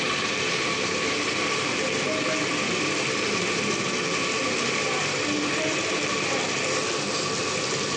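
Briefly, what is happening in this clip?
Chicken in gravy cooking in a pot on the stove, a steady hiss.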